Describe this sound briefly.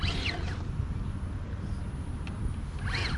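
RC rock crawler's electric motor and drivetrain whining in repeated short bursts of throttle as it claws up a steep rock face, the pitch rising and falling with each burst.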